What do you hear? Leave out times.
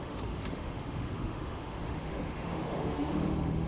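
Steady road-traffic noise.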